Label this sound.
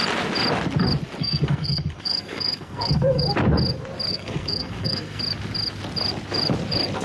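cricket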